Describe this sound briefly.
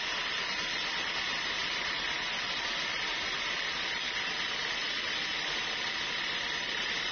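Band sawmill running steadily as its blade cuts lengthwise through a large teak log, a continuous mechanical noise with a steady high-pitched whine.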